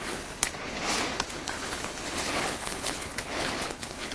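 Footsteps and rustling as a person in a ghillie suit pushes through dry brush and undergrowth, the noise swelling and fading about once a second, with a few sharp clicks in between.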